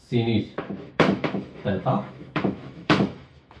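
Chalk tapping and scraping on a blackboard as terms of an equation are written, with several sharp taps of the chalk on the board, between brief muttered speech.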